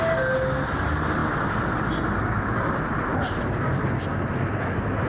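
Steady engine and road noise heard from inside a moving city bus.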